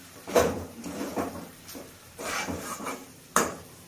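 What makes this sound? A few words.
spatula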